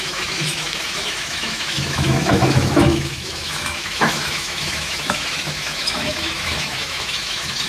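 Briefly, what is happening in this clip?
Live crayfish handled in a ceramic bowl and on a plate: their hard shells, claws and legs scrape and tap on the china, under a steady hiss.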